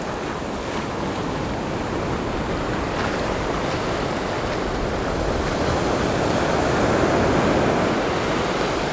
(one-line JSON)
{"title": "永鎮海濱公園, Yilan County - sound of the waves", "date": "2014-07-26 15:25:00", "description": "In the beach, Sound of the waves\nZoom H6 MS+ Rode NT4", "latitude": "24.78", "longitude": "121.82", "timezone": "Asia/Taipei"}